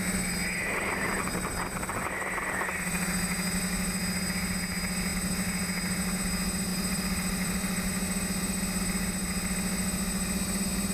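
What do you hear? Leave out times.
TBS Discovery quadcopter's electric motors and propellers buzzing steadily in flight, heard through its onboard camera; the pitch dips briefly a few times as the throttle changes, and wind rushes over the microphone at times.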